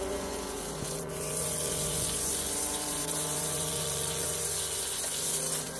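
Thin slice of wagyu beef sizzling as it sears in a hot pan; the hiss starts about a second in and holds steady.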